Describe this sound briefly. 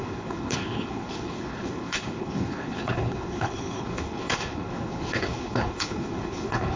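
Butcher's cleaver chopping through a goat leg on a wooden chopping block.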